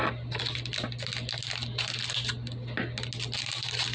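Small scissors snipping into a plastic wrapper, with crinkling and a rapid, uneven run of clicks and crackles.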